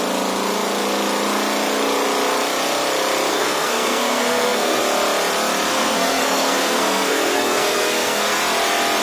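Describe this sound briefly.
Harley-Davidson Road Glide (FLTRX) V-twin engine running under throttle on a chassis dynamometer during a tuning run, growing steadily louder as the pull goes on.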